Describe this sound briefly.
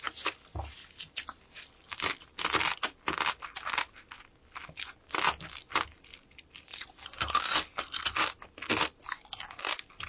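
Close-miked eating of marinated raw crab: biting and crunching through the soft shell and wet chewing. The crackling comes in dense bursts with short quieter pauses between them.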